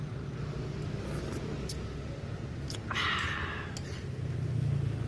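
A person slurping thin tahu gejrot broth from a metal spoon, one short slurp about two and a half seconds in, over a steady low hum.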